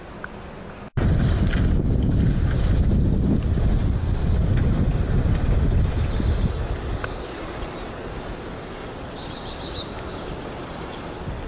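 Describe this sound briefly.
Wind buffeting the camera microphone in gusts.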